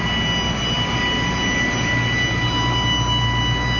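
Loud, steady whistling from an M1078 LMTV's air system as the central tire inflation system fills the tires, one held high tone with overtones, over the truck's running diesel engine. The whistling comes from air forced through the small orifice of the original air safety valve, which slows tire filling.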